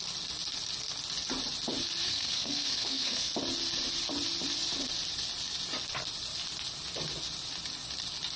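Garlic and red onion sizzling in hot oil in a stone-coated nonstick wok: a steady frying hiss. A spatula scrapes and taps against the pan now and then as they are stirred.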